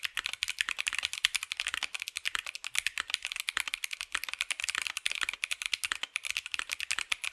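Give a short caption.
Fast, continuous typing on a 65% mechanical keyboard (KBDfans D65 with a polycarbonate plate) fitted with Salmon tactile switches lubed with Carbon GS1 and EPBT PBT keycaps.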